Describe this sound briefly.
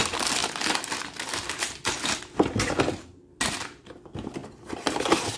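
LEGO set packaging being opened.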